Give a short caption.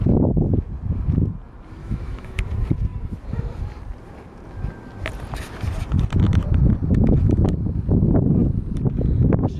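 Wind buffeting the handheld camera's microphone in irregular gusts.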